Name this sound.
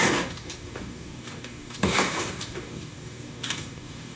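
spray bottle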